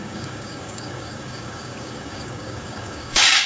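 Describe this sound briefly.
Wood fire burning in a fireplace.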